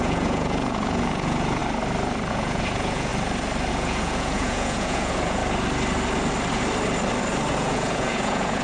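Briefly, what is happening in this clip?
A US Coast Guard HH-65 Dolphin twin-turboshaft helicopter hovering low over the water close by, a steady, loud rush of rotor and turbine noise mixed with the hiss of its downwash on the water.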